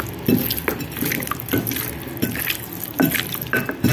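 A bare hand squeezing and kneading raw chicken pieces coated in wet spice pastes in a bowl: irregular wet squelches and sticky smacks, several a second.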